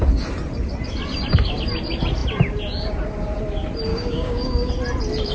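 Small birds chirping in quick runs of short, high notes, over quiet outdoor background noise. There are two soft knocks about a second apart, near the start, and a faint steady tone in the second half.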